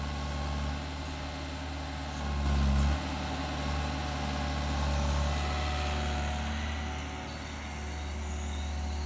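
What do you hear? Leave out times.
Doosan DX55 mini excavator's Yanmar 4TNV four-cylinder diesel engine running steadily while it digs, its hydraulic tone stepping up and down as the boom and bucket move. Occasional knocks as the bucket works the soil.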